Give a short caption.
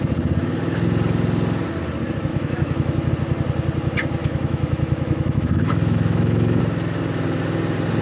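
Side-by-side UTV engine running as it drives along a dirt trail, the throttle opened and eased a few times, with a few sharp clicks.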